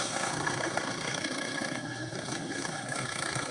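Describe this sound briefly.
Disc sander running with a steady motor hum while a small 3/8-inch plywood leg piece is pressed against the sanding disc. The scratchy sanding noise rises and falls as the edge is worked against the disc.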